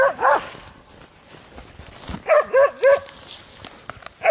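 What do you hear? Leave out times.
Spitz hunting dog bay-barking on a badger hunt.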